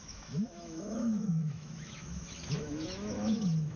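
Male African lions calling in a contact exchange: two long roars, each rising and then falling in pitch, one about half a second in and one near the end.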